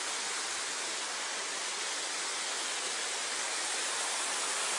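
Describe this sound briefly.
Waterfall cascading over rock ledges.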